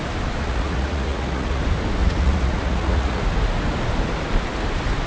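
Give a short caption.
Small waves washing steadily on a shallow, flat shore, with wind buffeting the microphone in gusts.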